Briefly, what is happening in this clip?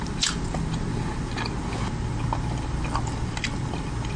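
Close-miked chewing and mouth sounds of someone eating rice and roast lamb by hand, with scattered sharp wet clicks and smacks over a steady low hum.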